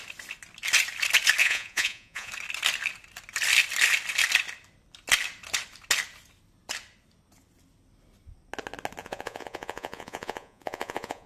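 Plastic rubbing and scraping on a wet plastic tablecloth: a run of crackly, squeaky scrapes through the first half. After a pause comes a rapid stuttering rattle as the plastic toy cutting board is dragged across the sheet, then a last short scrape.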